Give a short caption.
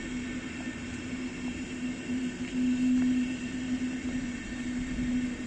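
Electric locomotive-hauled passenger train of coaches rolling past.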